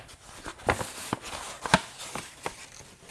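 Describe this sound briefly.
Hands handling a stiff paper shopping bag: three sharp taps.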